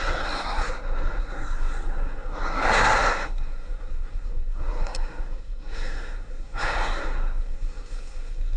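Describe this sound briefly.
A person breathing heavily.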